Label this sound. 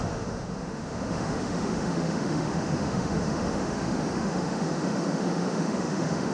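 waterfall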